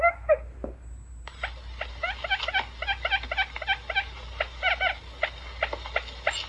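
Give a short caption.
Recorded quail calls used as a hunting decoy.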